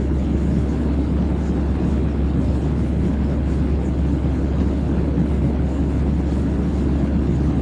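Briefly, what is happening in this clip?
Passenger jet cabin noise in flight: a steady, even low rumble of engines and airflow with no distinct events.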